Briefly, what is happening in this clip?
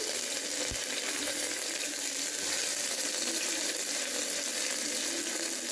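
Sliced onions sizzling in hot oil in an aluminium pressure cooker, a steady hiss that starts suddenly as they drop into the oil.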